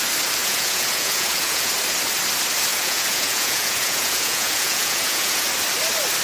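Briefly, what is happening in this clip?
Waterfall pouring down a rock face.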